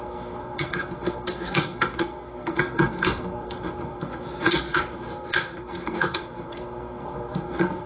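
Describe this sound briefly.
Metal parts of an AR-15 clicking, clinking and rubbing as the bolt carrier group and charging handle are handled and worked by hand, in irregular sharp clicks and short rattles.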